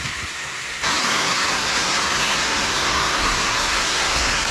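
Water running down a concrete dam spillway and splashing into the pool at its foot, a steady rushing noise that suddenly becomes louder about a second in.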